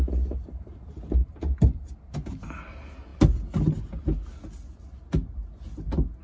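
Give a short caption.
Plastic sink drain trap being fitted back together by hand: irregular clicks and knocks of the plastic pipe and slip nuts.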